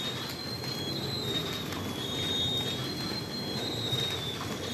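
Servo-driven packing machine for IV bottles running, a steady mechanical clatter with a thin high whine that switches back and forth between two close pitches.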